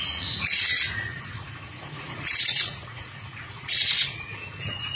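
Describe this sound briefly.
Caged spiderhunter calling.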